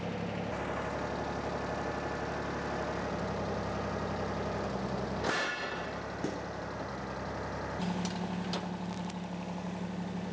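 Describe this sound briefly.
John Deere 755 compact tractor's three-cylinder diesel engine running while the loader's pallet forks press down on a garden tractor tire to break the bead; its steady hum shifts up and down in steps as the hydraulics work.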